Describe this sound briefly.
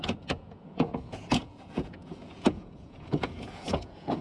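Socket wrench and hand tools working a fastener under a pickup's dashboard.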